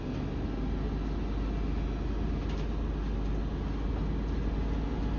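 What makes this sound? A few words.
bus engine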